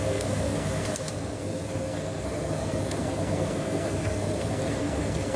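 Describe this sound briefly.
Puffed-rice (muri) making machine running steadily while rice is fed through it.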